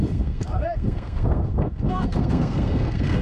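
Kawasaki KX100 two-stroke single engine running hard over rough rocky ground, with frequent knocks and rattles from the bike and wind on the microphone; a brief rising-then-falling pitched sweep about half a second in, and a shorter one near the middle.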